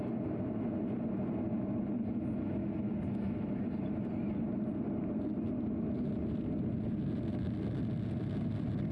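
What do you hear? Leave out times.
Cabin noise of a Boeing 737-800 taxiing.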